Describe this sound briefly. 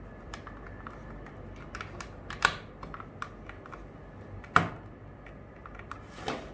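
Irregular plastic clicks and taps as a round mini-DIN cable plug and wires are handled and pushed into the socket of a controller board's plastic case.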